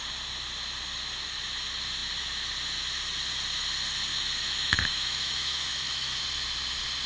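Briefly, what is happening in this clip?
Steady drone of a light aircraft's engine and propeller with a constant rush of air, heard from inside the closed cockpit.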